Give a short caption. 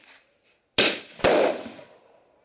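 Savage Model 10 bolt-action rifle with a Gemtech Quicksand suppressor firing.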